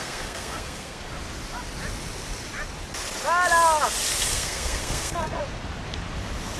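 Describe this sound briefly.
Wind on the microphone over the surf of the sea below, a steady low rush.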